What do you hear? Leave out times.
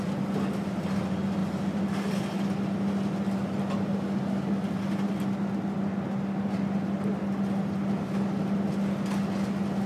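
Long-reach demolition excavator running with a steady engine hum while it breaks up a brick and concrete building, with scattered knocks and clatter of falling debris.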